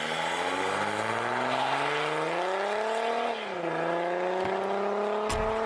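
Car engine accelerating hard: its pitch climbs steadily, drops sharply about three seconds in as at a gear change, then climbs again more slowly. A short sharp click comes near the end.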